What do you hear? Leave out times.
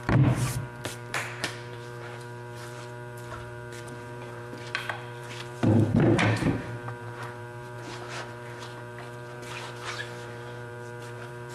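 Table saw running steadily with an even electric hum. Over it come several short, sharp bursts and clacks as sheet stock is fed across the table into the blade.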